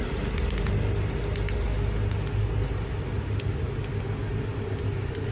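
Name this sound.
hum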